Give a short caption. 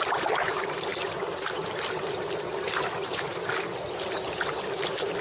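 Kayak paddling on a river: irregular splashes and drips of paddle strokes and water lapping at the hull over a steady hiss of moving water.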